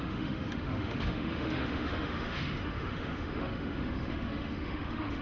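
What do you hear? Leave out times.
Steady low rumble of a vehicle engine running close by on the street.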